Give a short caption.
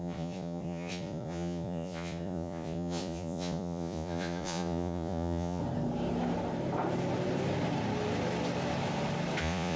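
Steady low room hum with scattered light clicks and knocks from household movement off to the side.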